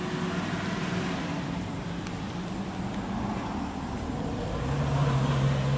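A motor engine running steadily with a low hum, growing louder and steadier about four and a half seconds in.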